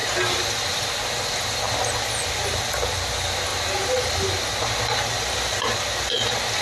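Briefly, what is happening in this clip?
Dough snacks deep-frying in hot oil in an iron kadai, a steady faint sizzle.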